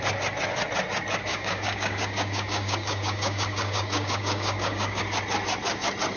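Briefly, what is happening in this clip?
Chaff cutter (toka machine) driven by a 2.5 hp electric motor, chopping green fodder: a steady motor hum under a fast, even rhythm of chops as the flywheel's blades cut the grass fed through its rollers.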